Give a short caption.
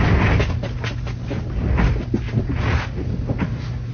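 Scattered light knocks, taps and rustles of boxed parts and panels being handled, over a low steady hum.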